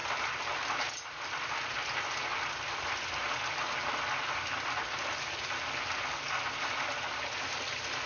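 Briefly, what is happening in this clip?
Chicken pieces for karaage deep-frying in hot oil in an iron pan, giving a steady, dense sizzle and crackle of bubbling oil.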